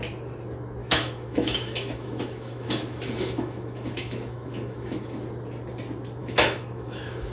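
Metal clicks and clinks from hand work on a bathtub's overflow cover plate and its screws: three sharp ones near the start, about half a second in and near the end, with lighter ticks between. A steady low hum runs underneath.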